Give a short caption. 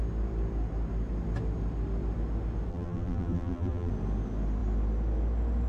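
DHC-6 Twin Otter seaplane's twin turboprop engines running at taxi power, a steady propeller drone with a faint high whine.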